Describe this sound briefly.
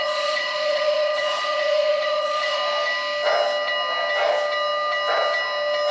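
The model N&W J-class steam locomotive's onboard sound system playing a chime steam whistle held in one long, steady blast.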